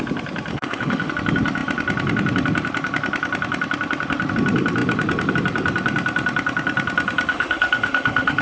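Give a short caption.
Kubota ZT120 single-cylinder diesel on a two-wheel walking tractor, running steadily under load as its cage wheels churn through flooded paddy pulling a trailer.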